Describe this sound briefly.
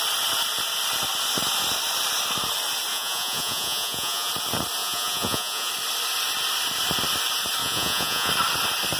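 CNC plasma cutter torch cutting through a metal sheet: a steady hiss with irregular crackling pops.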